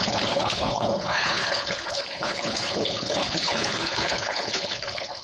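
Pot of thick atama soup being stirred with a wooden spatula: a steady wet churning of the simmering soup, with small scattered clicks and knocks of the spatula against the aluminium pot.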